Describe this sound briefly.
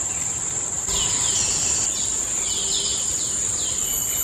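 Steady high-pitched insect drone of a tropical forest, with a few short descending bird whistles.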